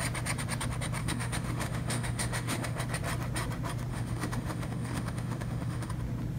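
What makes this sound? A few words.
scratch-off ticket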